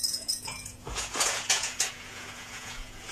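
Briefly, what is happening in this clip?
Black peppercorns dropped by hand into empty glass jars.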